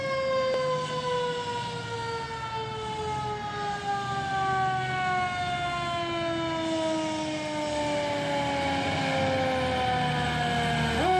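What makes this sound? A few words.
siren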